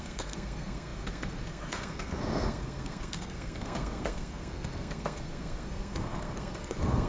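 Computer keyboard being typed on: soft, irregular key clicks as a command is entered.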